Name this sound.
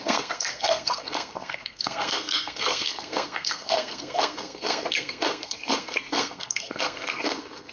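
eating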